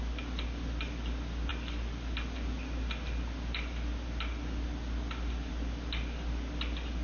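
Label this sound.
parrot beak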